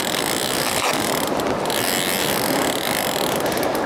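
Fly reel's click-and-pawl drag ratcheting as a hooked coho salmon is played on the line, over a steady rushing background. A single sharp knock sounds about a second in.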